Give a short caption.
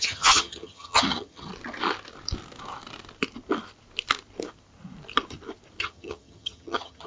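Close-miked eating sounds: a person biting and chewing crisp dessert pastry.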